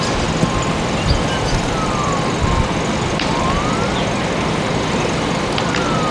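Emergency vehicle siren wailing faintly, its pitch slowly rising and falling, over a steady low rumble of outdoor noise; one sharp click a little past halfway.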